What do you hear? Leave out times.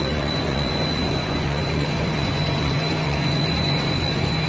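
Core-filling puffed snack extruder line running.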